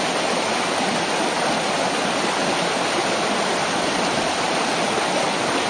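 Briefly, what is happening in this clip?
Shallow mountain stream rushing steadily over bare rock slabs.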